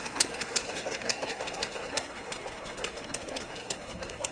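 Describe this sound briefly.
Small Dorman stationary engine running steadily, with a quick, even knocking beat.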